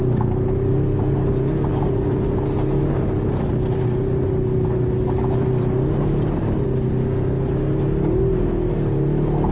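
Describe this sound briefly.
UTV engine running while driving, its pitch drifting up and down a little with the throttle.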